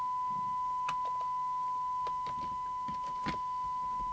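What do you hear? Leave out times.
Steady 1 kHz test tone from a Midland 3001 CB radio's speaker as its receiver demodulates a tone-modulated test signal from a signal generator. A few faint clicks come in over it.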